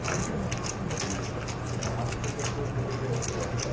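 Poker chips clicking against each other in quick, irregular clicks as players handle their stacks, over a steady low hum.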